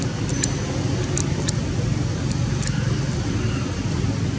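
Steady low background rumble, with a few faint sharp crackles scattered through it.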